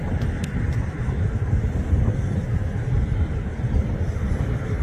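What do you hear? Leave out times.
A steady low rumble of wind buffeting the microphone, with the faint whine of a radio-controlled F-15 model jet's engines as it taxis across grass.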